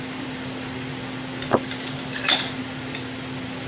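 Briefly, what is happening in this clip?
Hard plastic Lego Bionicle parts being clicked and snapped together by hand: scattered sharp clicks.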